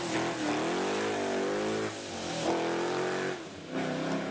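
Rally car's engine revving hard as it powers out of a hairpin and away, its pitch rising and dropping again and again through throttle lifts and gear changes.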